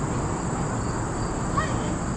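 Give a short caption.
Steady high-pitched chorus of insects in the trees, over a constant low rumble.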